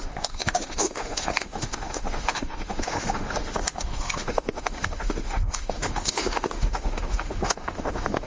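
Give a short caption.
A sugar glider eating a strawberry, close to the microphone: a dense, continuous run of quick clicks and smacks of chewing.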